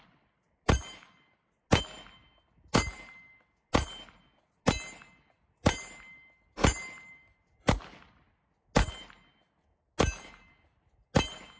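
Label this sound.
pistol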